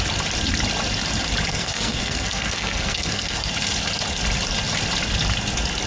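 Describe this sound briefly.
Water running from a garden hose and splashing over a plucked chicken carcass on a plastic table as it is rinsed, a steady trickling pour.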